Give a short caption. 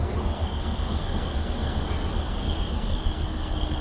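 Cabin noise of a coach bus running at highway speed.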